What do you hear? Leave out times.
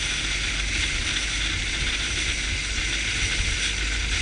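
Inflatable boat under way across choppy sea.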